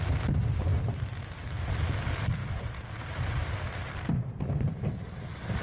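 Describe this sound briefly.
Aerial firework shells bursting.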